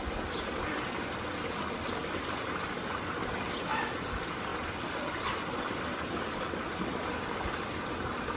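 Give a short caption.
Steady rushing background noise with a few faint, scattered ticks.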